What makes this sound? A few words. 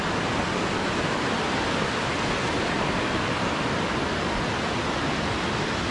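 ocean surf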